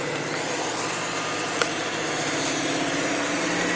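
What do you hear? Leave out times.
British Rail Class 55 Deltic diesel locomotive, with its twin Napier Deltic two-stroke opposed-piston engines, running under power as it approaches and passes.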